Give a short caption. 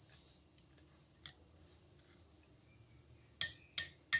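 Metal spoon clinking against a ceramic mug as chocolate powder is tipped into milk and stirred: a few scattered clinks.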